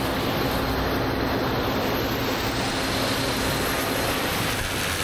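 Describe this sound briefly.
525 hp diesel wood chipper running steadily under load, its spout blasting a dense stream of wood chips that rain down onto the chip pile. Loud and even throughout.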